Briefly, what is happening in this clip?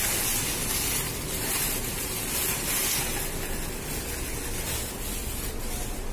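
Plastic packaging wrap rustling in short bursts as it is handled and pulled off a brush cutter's shaft and handle.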